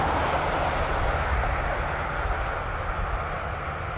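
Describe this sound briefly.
Roar of a road vehicle passing on a nearby highway.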